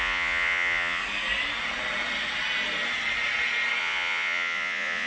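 Electric rotary polisher with a foam pad running steadily at its lowest speed, spreading polish over car paint; a continuous motor whine that wavers slightly in pitch.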